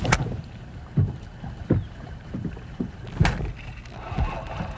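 Lake water lapping and slapping against a bass boat's hull, heard as a low rumble with a string of short, irregular knocks. A sharp click comes just after the start.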